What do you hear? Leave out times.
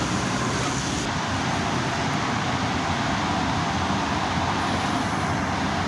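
Steady outdoor background roar: an even rumble with hiss and no distinct events.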